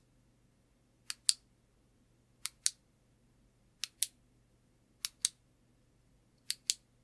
Flashlight clicking sound
flashlight, click, sound, button, clicking, clicks